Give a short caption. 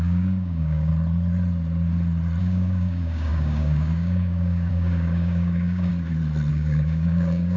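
Volvo 740 wagon's engine revving up and down over and over as the car drifts on snow.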